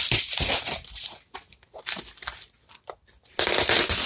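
Packing material being torn and crinkled by hand as a boxed figure is unwrapped: a burst of rustling at the start, faint scattered crackles, then a louder tearing rustle about three and a half seconds in.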